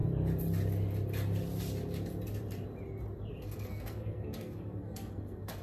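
Kitchen knife cutting a green pepper held in the hand: a string of short cuts at irregular intervals.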